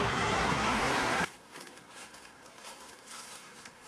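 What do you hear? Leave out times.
Busy city-street traffic: passing cars and other motor vehicles with a steady engine hum.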